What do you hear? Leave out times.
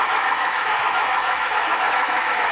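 Hornby OO gauge model Merchant Navy class locomotive running on model track with a steady hiss-like running noise.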